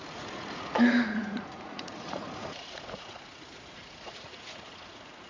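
Steady noise of cycling along a forest path: wind on the microphone and tyres rolling, with a brief short vocal sound about half a second in.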